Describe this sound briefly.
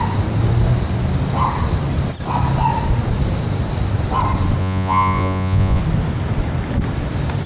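Outdoor dusk ambience of calling birds and insects.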